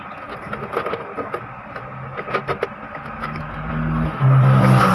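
Light plastic clicks and taps as a part inside an Epson L3110 printer is pressed and snapped into its lock. About three and a half seconds in, a low drone rises and then holds steady and loud, drowning out the clicks.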